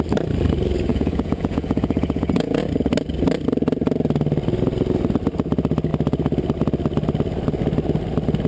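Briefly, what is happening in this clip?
Honda CR500 two-stroke single-cylinder motocross bike running loud under riding, its engine note rising and falling as the throttle is opened and closed.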